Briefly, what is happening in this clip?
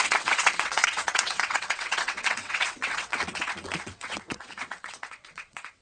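Audience applauding.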